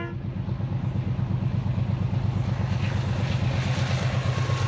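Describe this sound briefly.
Diesel locomotive approaching and passing close by.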